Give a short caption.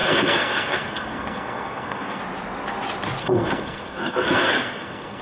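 Gloved hands working a new rubber air spring bellows into its mount at a car's rear axle: scattered rubbing and rustling, with a few sharp knocks.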